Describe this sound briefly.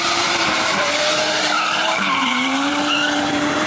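A car drifting: its engine revs rise and fall again and again over the hiss and squeal of sliding, spinning tyres.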